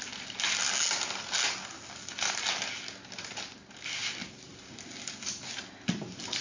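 Plastic cover film on a diamond-painting canvas crinkling and rustling in a series of short bursts as hands press and smooth it flat.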